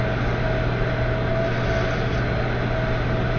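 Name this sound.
electric fireplace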